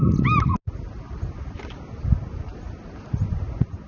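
A bird gives a few loud, clear yelping calls, arched in pitch, over a low rumble; they are cut off abruptly less than a second in. After that only a quiet outdoor background remains, with faint high chirps and a few soft low thumps.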